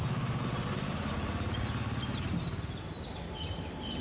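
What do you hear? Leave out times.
Distant city traffic.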